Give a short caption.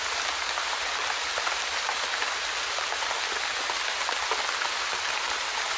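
Steady rain falling: an even hiss dotted with many small, sharp drop ticks.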